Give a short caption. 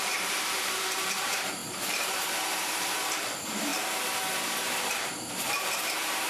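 Stoll computerised flat knitting machine running.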